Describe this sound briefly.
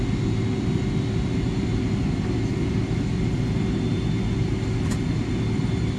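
Airliner cabin noise while the plane taxis after landing: a steady low rumble from the engines at idle and the rolling wheels, with a constant hum running through it.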